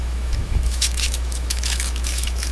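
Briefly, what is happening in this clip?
A stack of 2013 Bowman baseball cards being handled and thumbed through: a run of quick papery clicks and slides as card edges snap past one another.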